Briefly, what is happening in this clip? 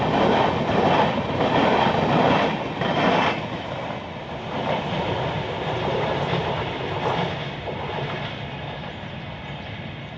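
LHB passenger coaches of the 22943 Pune–Indore Express rolling past, wheels clicking over the rail joints in a repeating clickety-clack.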